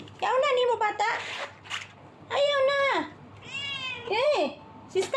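A cat in labour meowing repeatedly and loudly: a series of short calls that rise and fall in pitch, with one longer, held call about halfway through.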